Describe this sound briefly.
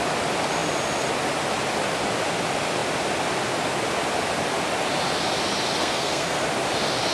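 Steady hiss of tropical forest ambience.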